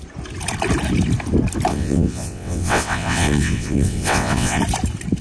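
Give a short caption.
Water sloshing and splashing in a plastic tub as a large murrel (snakehead) fish is rubbed and turned over by hand while being washed, in short irregular splashes.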